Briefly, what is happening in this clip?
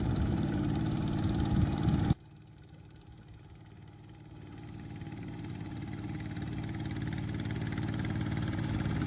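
Single-cylinder diesel engine of a two-wheel walking tractor running under load while its steel cage wheels churn through a flooded rice paddy.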